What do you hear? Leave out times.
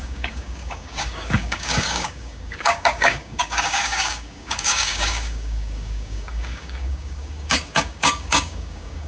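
Steel brick trowel scraping wet mortar, and concrete blocks being tapped down into the mortar bed to level.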